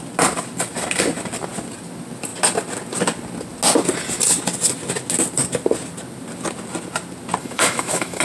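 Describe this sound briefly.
A cardboard fried-chicken box being opened and handled: irregular rustling, crinkling and tearing of the paperboard flaps, with sharp crackles scattered throughout.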